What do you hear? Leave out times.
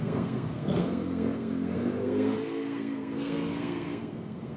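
A motor vehicle engine running.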